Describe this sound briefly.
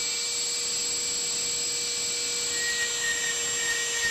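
Spindle of a homemade CNC router running at speed while its bit carves a groove into a wooden board: a steady whine over a constant hiss of cutting.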